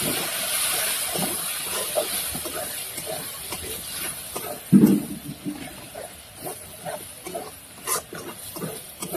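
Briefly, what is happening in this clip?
Onions, tomatoes and ground spices frying in oil in a steel kadai: a sizzle that dies down gradually, with scattered scrapes and taps of a metal spatula on the pan.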